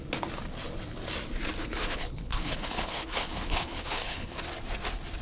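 Round hand-held bristle brush scrubbing a soapy fiberglass boat hull, a rubbing sound in repeated back-and-forth strokes.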